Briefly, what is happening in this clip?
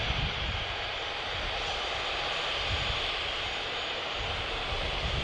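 Dassault Falcon 7X business jet taxiing, its three Pratt & Whitney Canada PW307A turbofans running at low taxi power: a steady jet rush and low rumble with a faint high whine.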